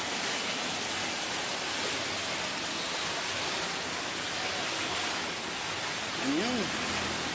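Steady rush of water pouring from a pool's fountain spouts into a swimming pool.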